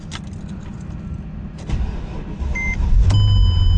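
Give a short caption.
Key and ignition clicks with two short beeps.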